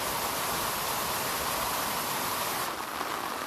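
Muddy rainwater runoff gushing down a gully onto a road, a steady rushing of water. About two and a half seconds in it gives way to a duller, softer hiss of rain on a wet street.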